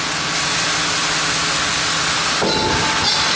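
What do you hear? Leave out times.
Large vertical band sawmill running steadily as its carriage feeds a monkeypod (rain tree) log through the blade, a loud, even machine noise with a constant hum.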